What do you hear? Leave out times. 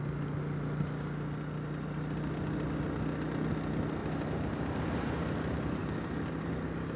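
Motorbike engine running at a steady low hum, with road and wind noise, heard from on the moving bike.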